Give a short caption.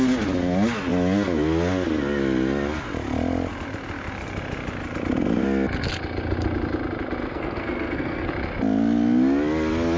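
Enduro dirt bike engine under way on a rough trail.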